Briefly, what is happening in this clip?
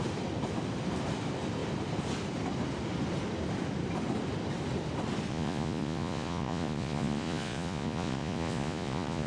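Freightliner Class 66 diesel locomotive 66415 approaching and running through with a train of empty binliner container wagons.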